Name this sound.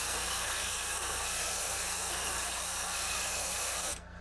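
airbrush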